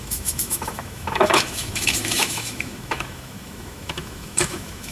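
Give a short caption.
Small clicks and rattles of plastic headphone-headband parts and hand tools being handled on a silicone work mat.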